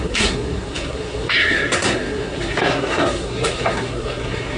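Kitchen clatter: a handful of separate knocks from cupboard doors and kitchenware while a bowl and a mesh strainer are fetched, one with a short metallic ring about one and a half seconds in, over a steady low hum.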